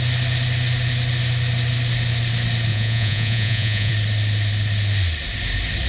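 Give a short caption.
Motorcycle engine at steady cruising revs under wind and road noise, recorded from the bike.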